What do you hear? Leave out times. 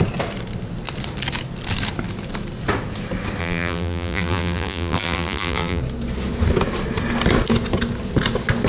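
Plastic snack packets crinkling and a cardboard box rustling as they are handled, in irregular bursts.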